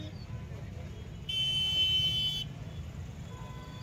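Steady low street rumble of traffic and a roadside crowd, with a loud, steady horn-like blast about one and a half seconds in, lasting about a second.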